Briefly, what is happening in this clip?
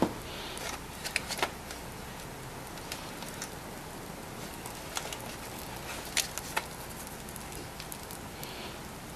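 Pork belly slices sizzling over charcoal on a mini fire pit grill, a steady hiss with scattered crackles and pops. A few louder knocks stand out, the loudest two close together late on.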